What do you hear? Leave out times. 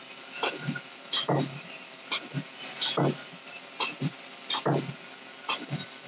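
Filter net spot welding machine working through its ring-welding cycle.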